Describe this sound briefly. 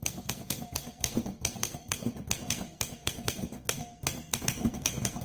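Torpedo 18 manual portable typewriter being typed on.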